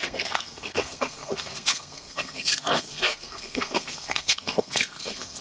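Close-up mouth sounds of a person eating chocolate sponge cake layered with cream: a bite and then chewing, with many irregular wet smacks and clicks.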